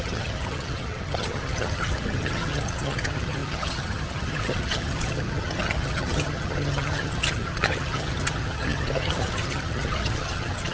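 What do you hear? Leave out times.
Kayak paddling on a calm canal: irregular splashes and drips of water off the paddle blades with each stroke, over a steady low rumble.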